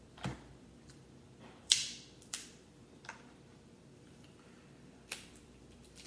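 Cooked crab leg shells cracked and snapped apart by hand: about five sharp cracks, the loudest about one and a half seconds in.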